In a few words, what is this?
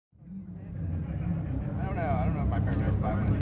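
car engine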